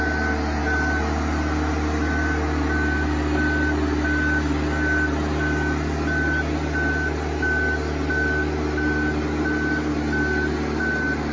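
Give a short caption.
Marine Travelift boat hoist on the move: its travel alarm beeps at an even on-off rate over the steady hum of the lift's engine.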